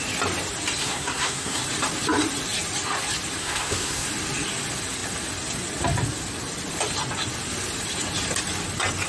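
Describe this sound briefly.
Pad thai noodles sizzling on a large flat pan while metal spatulas scrape and tap against the pan as they toss and stir. The steady sizzle is broken by frequent irregular clinks.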